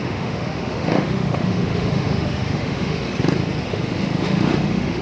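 Steady low rumble of outdoor street noise, with a few faint knocks.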